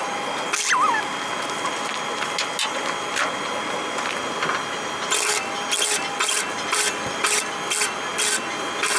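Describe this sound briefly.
Arc welder striking a run of short welds on the old truck's sheet-steel panel.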